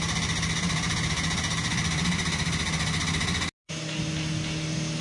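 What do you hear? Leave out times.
Hydraulic guided-bend tester running under power to bend a stainless steel pipe weld test coupon.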